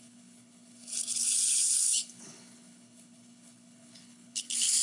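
Two short blasts of compressed air from an air nozzle blowing out small-engine carburetor parts: a hiss of about a second, then a shorter one near the end, each starting and stopping sharply.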